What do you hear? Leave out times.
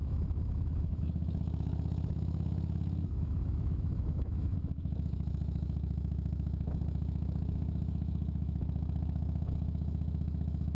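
Gilroy-built Indian motorcycle's V-twin engine running at a steady cruise, a low, even engine drone heard from on the bike.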